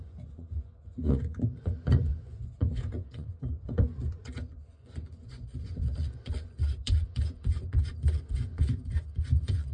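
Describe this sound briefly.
Hands rubbing a rag over a chrome sink pop-up drain and tailpiece and twisting it into place.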